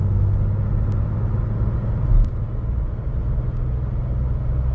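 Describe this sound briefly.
1978 Porsche 911 SC's air-cooled flat-six running steadily at cruising speed, heard from inside the cabin with road and wind noise.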